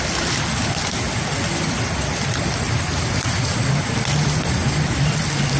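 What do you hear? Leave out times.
Four or five faint, sharp clicks spread out over a quiet background, from fresh young leaves being bitten off and chewed.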